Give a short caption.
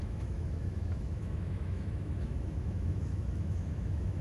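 Steady low rumble of an Airbus A380's engines and airflow heard inside the cabin on final approach for landing, with a faint steady whine above it.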